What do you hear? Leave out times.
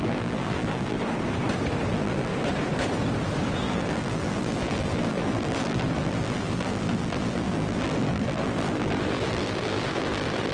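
Aerial fireworks display going off without a break: a dense rumble of shell bursts.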